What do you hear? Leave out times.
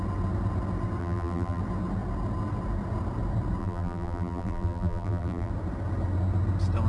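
Steady low drone of a Toyota Tacoma's 3.5L V6 and road noise heard inside the cab at about 40 mph.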